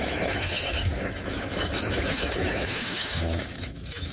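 Stainless steel spoons, forks and ladles clinking and rattling against each other inside a plastic bag as hands rummage through them, with the plastic crinkling.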